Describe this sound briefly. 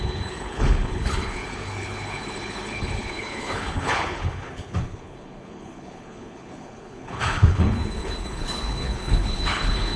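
Rail-guided lift car of the Ascensore Castello d'Albertis-Montegalletto running along its track in a tunnel.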